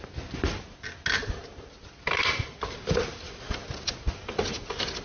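Scattered faint clicks and rustles of gloved hands handling a new ignition coil and its small mounting bolts on the engine, with a slightly louder rustle and click about two and a half seconds in.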